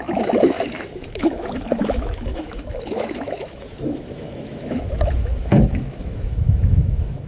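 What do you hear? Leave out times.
Canoe paddle strokes in calm creek water.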